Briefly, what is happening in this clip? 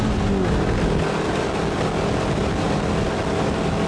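S1 Lotus Elise's four-cylinder engine heard from inside the cabin under hard acceleration on track, its note rising slowly with the revs.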